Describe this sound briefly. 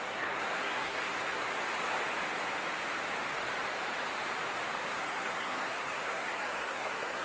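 A small rocky stream cascading over rock, giving a steady, unbroken rush of water.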